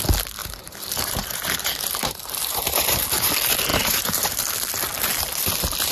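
Plastic shrink wrap being peeled and crumpled off a DVD case, a steady crinkling with a few sharp clicks, the loudest about two seconds in.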